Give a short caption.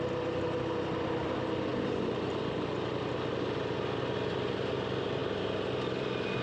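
Motorbike engine running under way.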